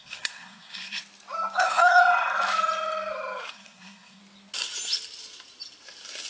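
A rooster crows once, one drawn-out call of about two seconds with a slight fall at the end. From about four and a half seconds in, leafy mango branches rustle as they are pulled and handled.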